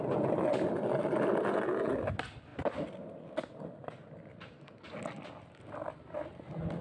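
Skateboard wheels rolling over rough concrete, a steady rumble that drops away after about two seconds. A few sharp clacks follow in the quieter stretch, and the rolling picks up again near the end.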